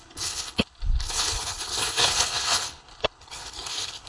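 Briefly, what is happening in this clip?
Paint-stiffened plastic sheeting and masking tape being peeled and pulled off a freshly painted brake caliper.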